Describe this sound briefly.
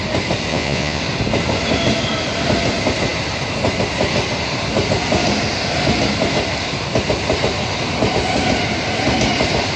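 Old Indian Railways EMU local train sounding two horn blasts.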